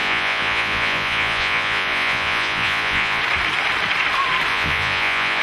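Steady applause from a large theatre audience, many hands clapping at once without a break.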